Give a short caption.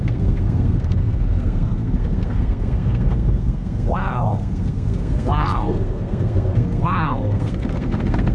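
Automatic car wash heard from inside the car: a steady low rumble of the wash machinery and water on the car body.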